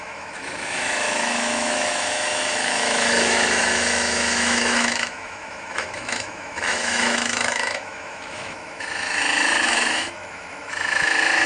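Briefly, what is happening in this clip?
A Robert Sorby ring tool cutting green end-grain wood inside a bowl spinning on a wood lathe.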